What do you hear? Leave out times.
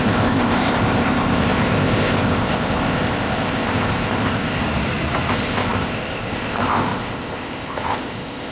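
N700-series Shinkansen train pulling out and accelerating past: a steady low hum under a building rush of the cars rolling by.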